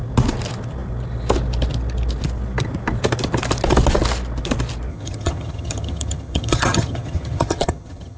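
Typing on a computer keyboard: irregular keystrokes, some bunched into quick runs about four seconds in and again near the end, over a faint low hum.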